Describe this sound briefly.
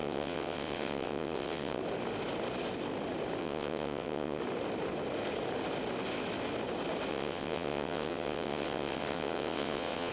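2006 Yamaha YZ450F's four-stroke single-cylinder engine running under load while the dirt bike is ridden.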